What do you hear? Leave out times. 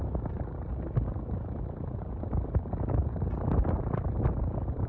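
Casablanca Wailea ceiling fan running.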